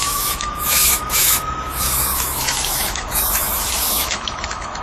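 Aerosol spray-paint can hissing in several short bursts and one longer spray that stops a little after four seconds in, over a steady low hum and a held tone that slides down about two seconds in.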